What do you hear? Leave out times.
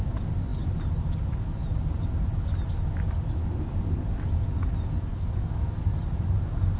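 A steady, high-pitched insect chorus that never lets up, over a constant low rumble.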